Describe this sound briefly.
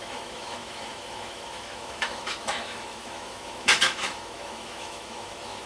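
Hard plastic clicks and knocks from handling an HP dv9000 laptop.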